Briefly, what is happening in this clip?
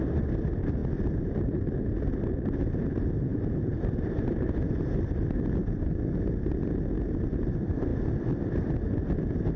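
Steady wind rushing over the camera microphone on a moving Yamaha XMAX scooter, with the scooter's engine and road noise running underneath at an even level.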